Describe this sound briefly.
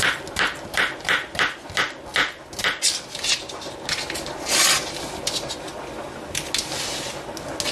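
Chef's knife chopping green bell pepper and onion on a plastic cutting mat: sharp knocks of the blade on the board, in quick runs with short pauses between them.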